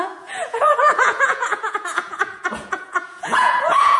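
A woman laughing in quick, repeated bursts.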